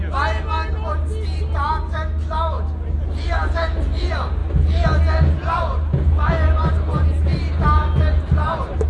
Spandauer str. / Alex - einstimmen zur demo
11.10.2008 14:20 probe